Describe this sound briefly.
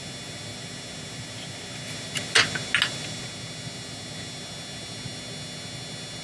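Low steady background hiss with a faint electrical whine, broken by a few short sharp clicks from a passport booklet's pages being handled and turned.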